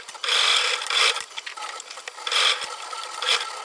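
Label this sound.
fabric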